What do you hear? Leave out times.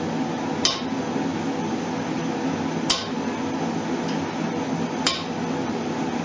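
Blacksmith's hand hammer striking hot steel on an anvil.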